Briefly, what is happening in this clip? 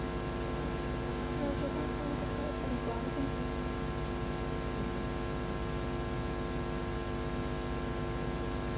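Steady electrical mains hum with hiss, a buzz of several held tones that does not change. Faint voices murmur briefly now and then.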